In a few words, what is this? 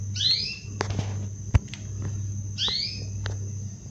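bird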